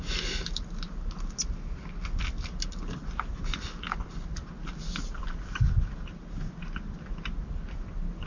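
Close-up biting and chewing of avocado toast made on an everything bagel, a run of short crisp crunches and clicks. One dull thump about six seconds in.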